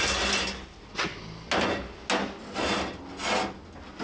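A heavy steel Stilson pipe wrench and other metal parts set down and shifted on the perforated metal grate of a blast cabinet: a run of about six clanks and scrapes, some short and some drawn out, over a faint steady low hum.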